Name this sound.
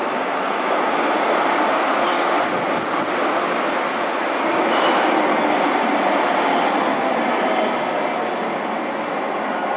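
electric train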